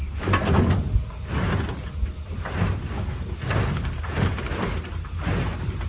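A wooden-framed rabbit tractor with a tin roof and wire-mesh floor being dragged slowly across grass, scraping and rattling in a series of short irregular surges as it is pulled along.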